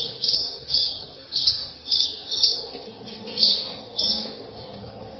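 A small bird chirping in the background: short, high chirps about twice a second, stopping about four and a half seconds in.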